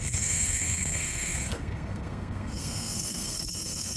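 Air hissing through a canister purge solenoid valve blown into by mouth, in two blows of about a second and a half each. The air gets through with no signal applied, so the valve is stuck open and not working.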